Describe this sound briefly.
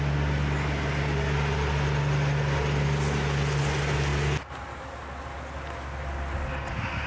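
Steady low mechanical drone under outdoor background noise.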